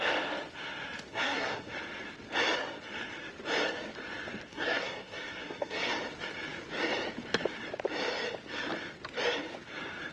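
A mountain biker's heavy, rhythmic breathing, about one loud breath a second. He is labouring hard on a steep uphill climb.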